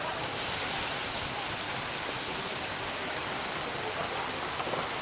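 Steady rush of running creek water, an even hiss with no breaks.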